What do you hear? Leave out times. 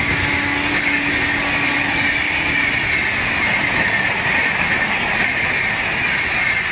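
An express train's LHB passenger coaches run past at speed, giving a steady, loud rush of wheels on rail with some clickety-clack and a hissing edge.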